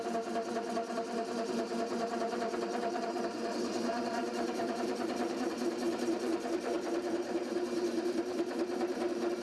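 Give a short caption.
The Mastodon, a home-built bowl coring machine, spinning a large wooden blank while its curved coring knife cuts into it: a steady motor hum under a continuous rough cutting noise.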